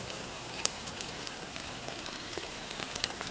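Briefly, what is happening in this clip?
Steady rain pattering on a window mixed with a wood fire crackling, its sharp pops scattered irregularly throughout.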